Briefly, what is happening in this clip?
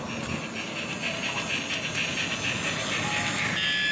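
Battery-powered toy engine running on plastic track.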